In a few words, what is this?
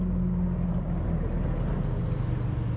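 vehicle engine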